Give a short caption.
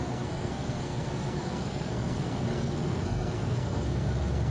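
Cabin noise inside a 2020 Gillig BRT hybrid-electric transit bus under way: steady drivetrain and road rumble.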